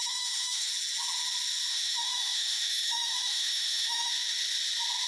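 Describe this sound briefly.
Steady high-pitched insect chorus with a fine rapid pulse.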